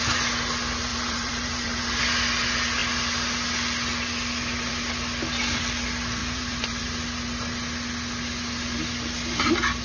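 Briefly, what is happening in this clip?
Chicken breast and fenugreek leaves sizzling in a stainless steel frying pan with a little added water, a steady hiss that slowly fades.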